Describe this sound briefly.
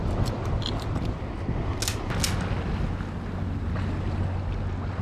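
Steady wind and sea noise with a low, even drone underneath.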